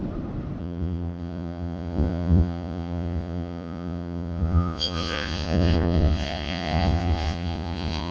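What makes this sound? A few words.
water pouring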